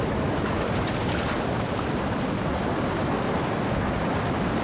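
Waves breaking and washing in among rocks on a sandy shore, a steady rush of surf.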